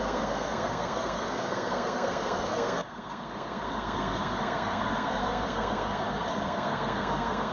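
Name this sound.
background noise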